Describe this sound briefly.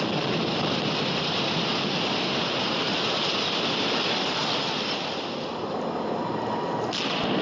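Steady, loud rushing noise from the soundtrack of a video artwork playing on a monitor.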